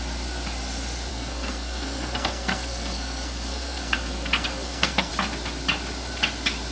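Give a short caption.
Hitachi ZX110MF excavator's diesel engine running steadily during ditch work.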